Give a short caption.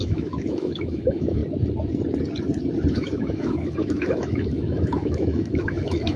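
Seawater lapping and sloshing, with many small irregular splashes and drips.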